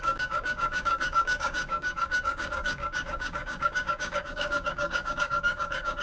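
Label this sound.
file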